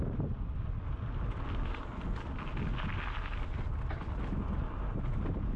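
Wind buffeting the microphone of a helmet-mounted GoPro while cycling: a dense, gusty low rumble throughout. A brighter hiss swells in from about one and a half seconds in and fades about three seconds later.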